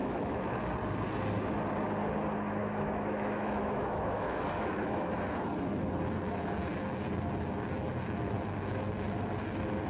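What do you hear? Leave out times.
Su-35S fighter's twin turbofan jet engines running in flight overhead: a steady, even jet noise with a faint hum in it.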